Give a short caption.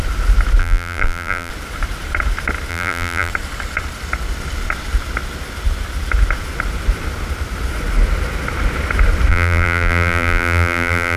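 Wind buffeting a helmet- or body-mounted GoPro while skiing down a groomed piste, a steady low rumble under the hiss and scrape of skis on the snow, with irregular sharp ticks throughout.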